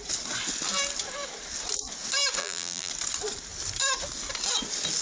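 Several short voiced cries from the riders as they strain to move a dirt bike by hand, over scraping and scuffing of boots and tyres on loose, crumbly tufa. The engine is not running.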